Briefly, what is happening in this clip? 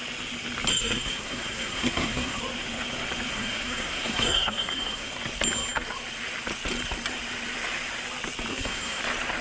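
Mountain bike rolling down a dirt trail: steady tyre and drivetrain rumble with a low hum, rattles and wind on the microphone, and a few sharp clicks with short squeaks.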